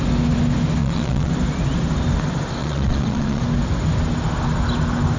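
Steady low mechanical hum with a held tone that drops out and comes back, under a faint, steady, high-pitched insect trill.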